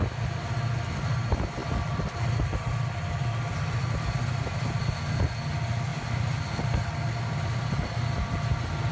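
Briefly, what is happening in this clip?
EMD diesel freight locomotives passing, their engines running with a steady deep rumble and an even low throb.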